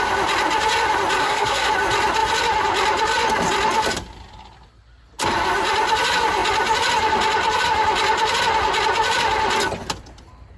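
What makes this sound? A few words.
engine cranking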